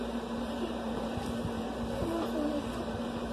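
Steady mechanical hum of a household appliance or fan: one constant low tone over an even hiss. Faint voices come in the background a little past halfway, and a click near the end is followed by the hiss dropping away.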